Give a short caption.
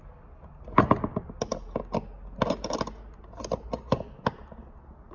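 Open-end wrenches clicking and clinking against the nuts on a clutch master cylinder pushrod as they are tightened. The clicks come in irregular taps and short clusters throughout.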